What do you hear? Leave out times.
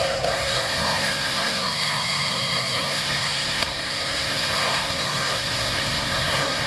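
Steady engine drone.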